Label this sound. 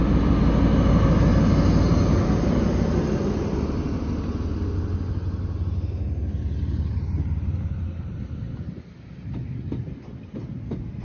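diesel locomotive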